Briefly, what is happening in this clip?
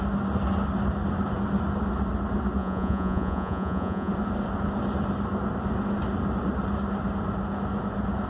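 Motor yacht's inboard engines running at low manoeuvring speed, heard inside the helm cabin as a steady drone with a hum just under 200 Hz. A few faint ticks sound over it.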